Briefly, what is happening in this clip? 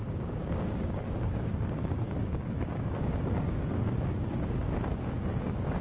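Yamaha Fazer motorcycle riding at speed, its engine running under steady wind noise buffeting a tank-mounted camera's microphone.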